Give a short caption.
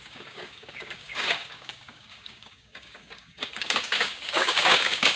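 Egrek (oil palm harvesting sickle on a long pole) cutting through oil palm frond stalks, with dry fronds scraping and tearing.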